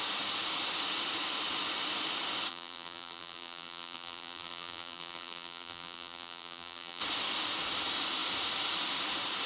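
Hot-air rework station blowing a steady airflow hiss while a small surface-mount transistor is heated for removal or fitting during microsoldering.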